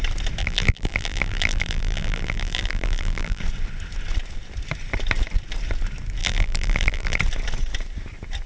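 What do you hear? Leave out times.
Mountain bike descending a dirt forest trail at speed: a steady low wind rumble on the camera's microphone over tyre noise on dirt, with frequent clicks and knocks as the bike rattles over bumps.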